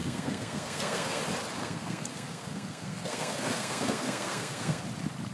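Small bay waves washing in and out over shoreline boulders, a steady rushing of surf that swells and eases, with wind buffeting the microphone in low rumbles.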